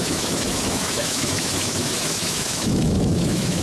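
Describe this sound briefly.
Heavy rain pouring steadily onto grass and wet ground during a severe thunderstorm, with low thunder rolling underneath.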